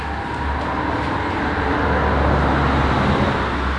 In einem Fussgängertunnel, der unter der Bundesstraße N17 verlaufend die beiden Ortsteile verbindet. Das Geräusch von Schritten im hallenden Gang des steinwandigen Tunnelgebäudes. Im Hintergrund ein Fahrzeug, das auf der oberen Straße den Tunnel überquert.
Inside a pedestrian tunnel under the N17 main street. The sound of steps reverbing in the brick wall tunnel building. In the distance a car crossing the street above.
Luxembourg, 7 August 2012, ~14:00